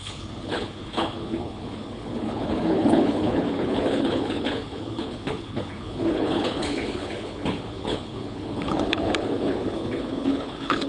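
Small plastic wheels of a child's swing car rolling over a hard wooden floor: a rumble that swells and fades as the car is wiggled along, with scattered clicks and knocks.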